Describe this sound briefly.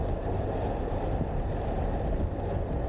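Wind rushing over the microphone of a handlebar-mounted action camera on a fast-moving bicycle: a steady, dense rumble heaviest in the low end.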